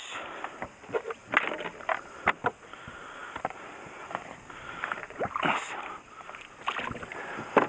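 Water slapping against a small boat's hull, with irregular sharp knocks and clatter on deck as a freshly caught bass is handled aboard.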